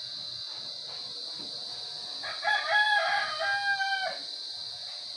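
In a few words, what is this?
rooster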